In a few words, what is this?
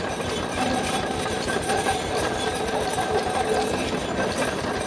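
pipe-spinning machine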